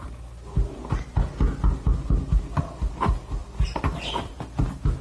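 Wooden pestle pounding ingredients down inside a glass jar: a quick run of dull thuds, about four a second, starting about a second in.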